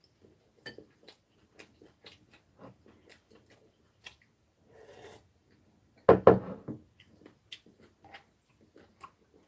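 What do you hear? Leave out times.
Spoon and chopsticks clinking and scraping against ceramic and glass bowls during a meal.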